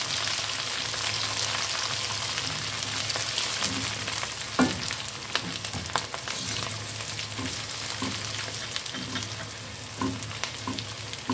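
Chopped onion, garlic and green bell pepper sizzling in hot oil in a frying pan, stirred with a silicone spatula that scrapes and taps against the pan now and then. The sizzle slowly gets a little quieter.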